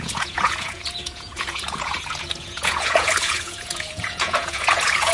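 Water sloshing and splashing in a large stainless-steel basin as a plucked whole chicken is washed by hand. Water trickles and drips back into the basin as the bird is lifted out, swelling and fading unevenly.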